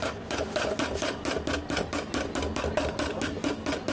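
Veal escalope being pounded flat with a metal meat pounder through plastic wrap on a wooden cutting board: quick, even strikes, about five a second.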